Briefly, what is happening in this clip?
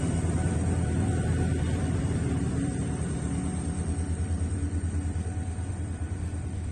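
Bangladesh Railway diesel locomotive pulling an intercity express train of passenger coaches past.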